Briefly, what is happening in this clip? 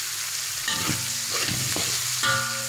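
Metal spatula scraping and clanking against a large metal wok as flat rice noodles are stir-fried, over a light sizzle.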